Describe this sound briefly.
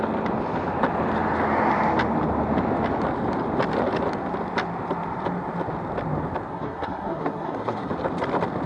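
Backfire Ranger X2 electric skateboard riding along pavement: a continuous rumble of its wheels on the road with a steady low hum, and scattered ticks through most of it.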